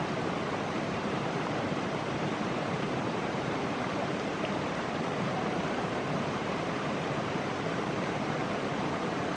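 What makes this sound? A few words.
stream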